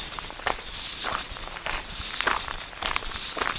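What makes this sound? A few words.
footsteps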